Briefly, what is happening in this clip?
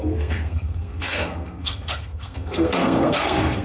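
Chains of manual chain hoists rattling and clinking as a ship's crankshaft is lowered on them.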